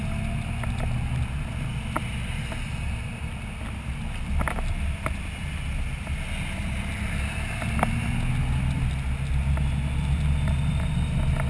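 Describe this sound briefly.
Touring motorcycle riding down a town street, heard from a camera mounted on the bike.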